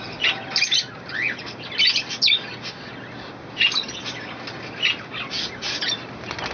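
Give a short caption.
Pet budgerigars chirping and chattering: many short, high calls coming in clusters all through, with brief gaps between them.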